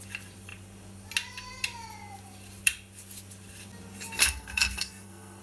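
Metal clicks and clinks of an Allen key on the cylinder-head screws of an ABAC B2800 air-compressor pump, then louder knocks near the end as the aluminium head is worked loose and lifted off. A short tone rising and falling about one and a half seconds in, over a steady low hum.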